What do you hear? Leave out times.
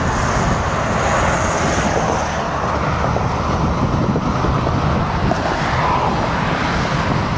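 Freight train cars rolling past on steel rails, a steady rumble of wheels and car bodies.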